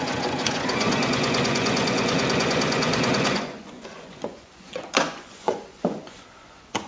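Juki UX8 computerized sewing machine stitching at a steady, rapid pace through four layers of upholstery velvet, with an even stitch beat. It stops abruptly about three and a half seconds in, and a few light clicks and rustles follow.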